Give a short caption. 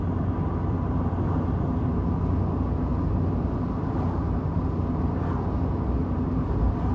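Mazda Miata's four-cylinder engine droning steadily at cruising speed, under heavy wind and road noise in the open-top cockpit.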